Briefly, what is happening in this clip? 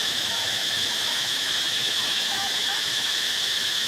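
Steady high insect drone running without a break, with a few faint short chirps over it.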